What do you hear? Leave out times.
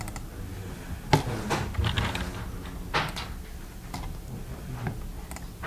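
Irregular computer keyboard keystrokes and mouse clicks over a steady low hum.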